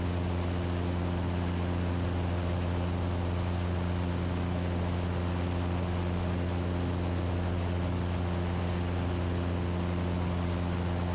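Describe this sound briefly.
Cessna 172's piston engine and propeller running steadily in cruise flight: a constant low drone with several steady tones, under an even hiss of rushing air.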